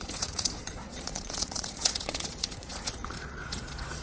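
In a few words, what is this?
bread crust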